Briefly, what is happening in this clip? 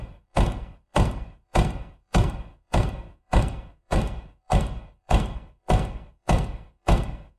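Supercar door shutting with a solid thunk.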